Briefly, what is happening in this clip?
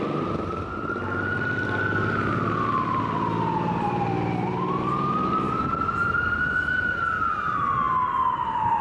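Emergency vehicle sirens on wail, the pitch rising and falling in a slow repeating cycle.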